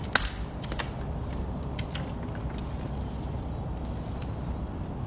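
Dead beech branch snapping with one sharp crack about a third of a second in, then a few smaller cracks and light crunching in dry leaf litter as the wood is gathered. A bird's short high falling calls come twice in the background, the second near the end.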